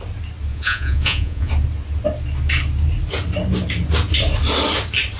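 Metal chopsticks and spoons clicking now and then against bowls and a metal tray during a meal, with chewing. A brief louder rush of noise comes about four seconds in.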